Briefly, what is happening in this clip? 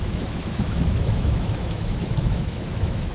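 Thunderstorm.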